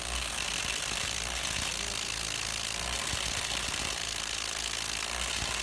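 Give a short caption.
A Parkside PASSK 20-Li cordless impact wrench and an 18 V Makita impact wrench hammering at once, coupled nose to nose and working against each other.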